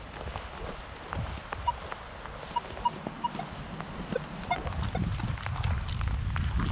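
Minelab X-Terra Pro metal detector giving a few short, separate beeps as its coil is swept, over wind rumbling on the microphone and scattered clicks.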